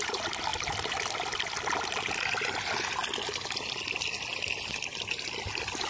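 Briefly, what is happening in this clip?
Water pouring from an irrigation pipe into a flooded furrow between tomato rows, a steady splashing rush.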